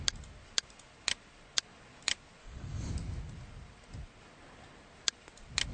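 Computer mouse button clicks: five in a row, about two a second, then three more near the end, with a low dull rumble in between.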